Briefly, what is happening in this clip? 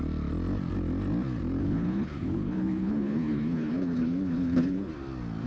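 Dirt bike engine running hard, its pitch rising and falling again and again as the throttle opens and closes.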